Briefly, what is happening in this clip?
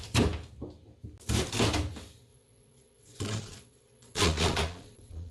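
Kitchen knife chopping on a plastic cutting board through perilla leaves, onion and tofu.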